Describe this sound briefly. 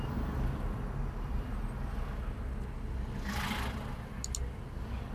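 Steady low rumble of a car driving through city traffic.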